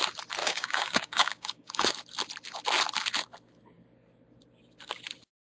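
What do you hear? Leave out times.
Wrappers of 2013 Press Pass NASCAR trading-card packs crinkling and crackling as the packs are handled and opened, in quick irregular bursts.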